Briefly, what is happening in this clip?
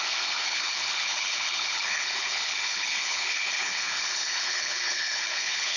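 Handheld angle grinder with an abrasive cut-off disc cutting through rusty steel angle iron: a steady, loud high whine with a grinding hiss, running without a break.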